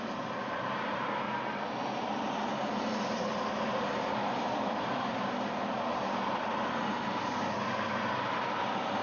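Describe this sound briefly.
Steady highway traffic noise, cars passing close by with tyre and engine sound.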